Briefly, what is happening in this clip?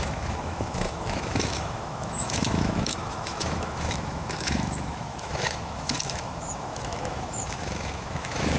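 Eurasian blackbird pecking and flicking sunflower seeds on a wooden feeder tray: irregular sharp clicks and taps, with a few faint, very short high-pitched bird calls. A low background rumble runs underneath.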